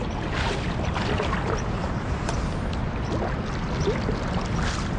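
Canoe being paddled: water swishing and dripping around the paddle and hull, with faint strokes every second or so and a light knock near the end.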